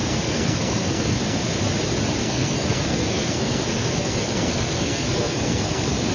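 River in flood after rain, muddy water pouring over a small waterfall and rapids close by: a steady, unbroken rush of water.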